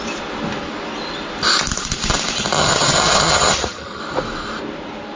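MIG welder tack-welding thin sheet-steel infill plates onto a truck firewall: about one and a half seconds in, the arc crackles loudly and fast for roughly two seconds, then cuts off abruptly.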